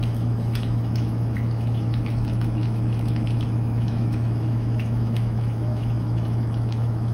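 A cat chewing a mouthful of rice mixed with tuna: faint, irregular small wet clicks. Under it runs a steady low hum, the loudest sound.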